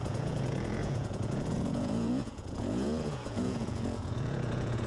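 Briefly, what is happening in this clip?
2019 KTM 250 EXC TPI's single-cylinder two-stroke engine revving up and down as the bike is ridden slowly over a rocky climb. The pitch rises and falls with repeated throttle blips.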